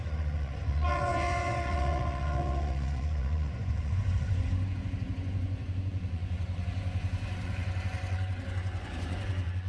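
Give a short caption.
Two TasRail diesel locomotives hauling a coal train: a deep, pulsing engine throb that grows louder as they approach and pass close by, with the wagons following.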